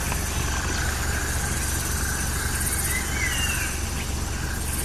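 Outdoor ambience: a few short bird chirps that rise and fall in pitch, one near the start and a pair about three seconds in, over a steady low rumble.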